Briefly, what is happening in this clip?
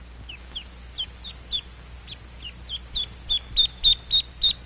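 Hatching duckling peeping.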